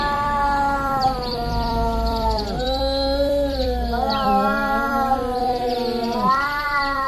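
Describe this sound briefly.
Two tomcats yowling in a territorial standoff before a fight: long, loud, wavering wails that break off and start again a few times. These are threat calls.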